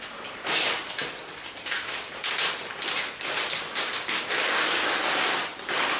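Plastic zip-lock bag crinkling and rustling in a run of short bursts as it is pulled open by hand.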